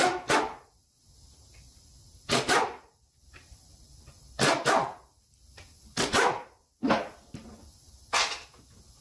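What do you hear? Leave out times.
A dog barking.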